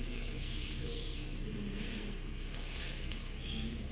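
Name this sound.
insect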